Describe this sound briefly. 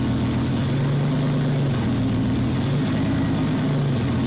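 Turbocharged 2003 Ford Mustang Mach 1's 4.6-litre DOHC V8 being started.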